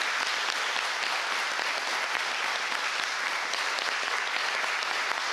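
Audience applauding steadily, a dense even clapping that holds at one level.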